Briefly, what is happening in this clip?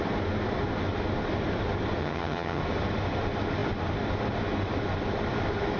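Steady, loud rush of airflow past the canopy of an MDM-1 Fox glider in flight, heard inside the engineless cockpit.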